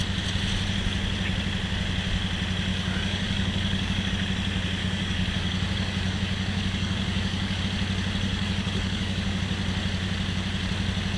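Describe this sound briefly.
The jon boat's outboard motor idling steadily, an even low hum with a fast regular pulse.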